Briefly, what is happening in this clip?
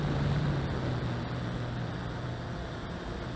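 DJI Phantom quadcopter's motors and propellers buzzing in flight, heard up close from a camera mounted on the drone. The pitch wavers up and down as the motors change speed.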